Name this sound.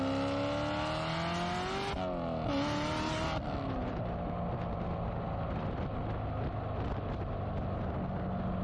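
car exhaust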